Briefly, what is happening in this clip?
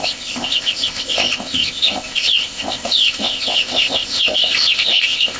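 Chickens calling.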